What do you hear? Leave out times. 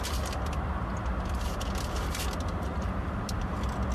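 Road traffic passing, heard from inside a car: a steady low rumble of cars going by.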